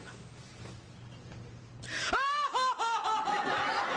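A woman's loud, high-pitched mock funeral wail. About two seconds in it breaks out as a quick string of short sobbing cries that step down in pitch, then settles into one long held note: a professional mourner showing off her crying.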